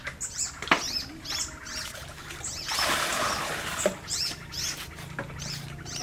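A handheld vegetable peeler scraping along a raw carrot in repeated strokes, with short high squeaky chirps throughout and a sharp click about a second in.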